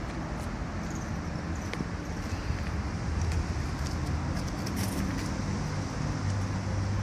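Steady road-traffic noise with a low hum and a few scattered light clicks.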